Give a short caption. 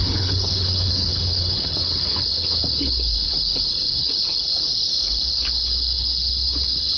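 Crickets chirring in a steady, unbroken high trill, with faint small clicks from eating by hand.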